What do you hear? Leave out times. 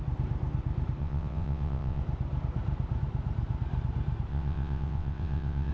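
Motorcycle engine running with a steady low pulse, heard close up from a handlebar-mounted camera as the bike rides slowly out onto the road.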